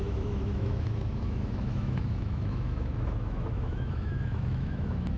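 ATV engine running steadily under way, with a constant low drone and noise from the ride.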